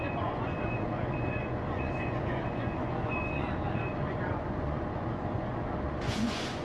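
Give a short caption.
A large emergency truck's backup alarm beeps repeatedly at a single pitch over its running engine.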